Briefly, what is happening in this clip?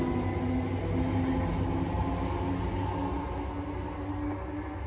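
Electric multiple-unit passenger train running past on overhead-wire electrified track, with a low rumble of wheels on rail and a motor whine that climbs steadily in pitch as it gathers speed.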